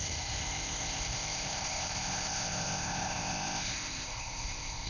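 A vehicle engine idling steadily, a little quieter from about three and a half seconds in.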